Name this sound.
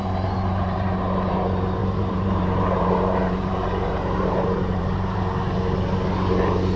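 quadcopter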